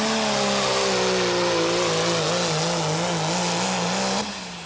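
Dodge Ram pickup's Cummins turbo-diesel engine at full throttle pulling a weight-transfer sled. Its pitch sinks over the first second or so as it labours under the load, then wavers up and down. The engine note cuts off abruptly about four seconds in as the driver lets off.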